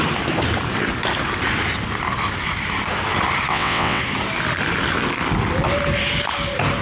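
Ice skate blades scraping and carving on rink ice as players and the goalie move around the net, with scattered sharp clacks of hockey sticks and puck.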